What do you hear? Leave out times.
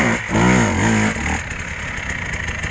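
Dirt bike engine revving in a string of quick throttle bursts.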